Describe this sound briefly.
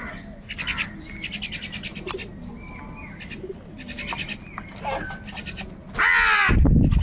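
A flock of house crows cawing as they feed, with many short calls throughout.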